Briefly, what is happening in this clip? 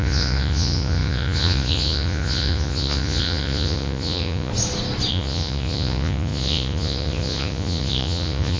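Many small birds chirping busily.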